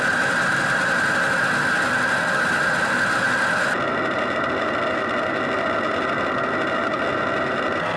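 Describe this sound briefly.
Shaker table vibrating a bolted CubeSat deployer during a vibration test.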